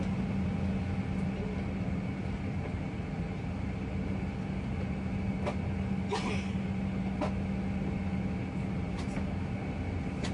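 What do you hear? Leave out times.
Steady cabin hum with a low, even drone inside a Boeing 737-900ER during pushback from the gate, broken by a few sharp clicks.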